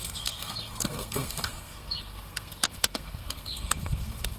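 Screwdriver clicking and tapping against the plastic and metal of a DVD drive's laser pickup mechanism as it is taken apart: a string of sharp, irregular clicks over a low rumble.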